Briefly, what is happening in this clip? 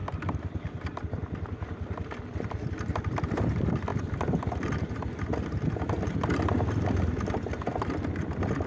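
Small motorcycle engine running as the bike is ridden over a rough dirt path, with a constant rattle and knocking from the bumps.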